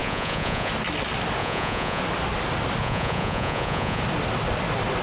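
Heavy downpour: rain pouring down in a steady hiss.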